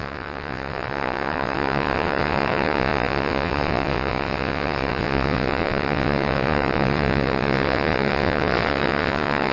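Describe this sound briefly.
Ocean swell washing against shoreline rocks, with wind on the microphone.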